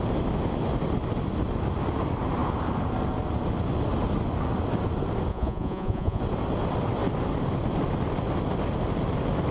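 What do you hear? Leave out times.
Honda CR-X driven at speed: loud, steady wind buffeting on a bonnet-mounted camera's microphone, with engine and road noise underneath.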